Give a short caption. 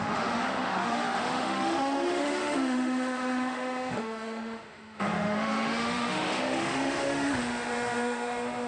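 Rally car engines at full throttle as several cars pass at speed one after another, the revs climbing and dropping through gear changes. The sound cuts abruptly between passes.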